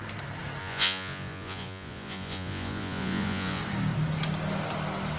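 Light clicks and taps of a cordless drill-driver and metal being handled on a motorcycle engine, with one sharper click about a second in, over a steady low hum.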